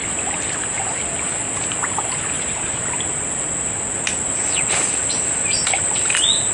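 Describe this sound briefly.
Insects in the surrounding vegetation droning steadily at a high, even pitch.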